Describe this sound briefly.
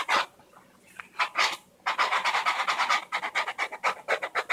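Coarse sandpaper rubbed by hand in quick back-and-forth strokes around the inside edge of an EVA foam piece, smoothing the rough knife-cut surface.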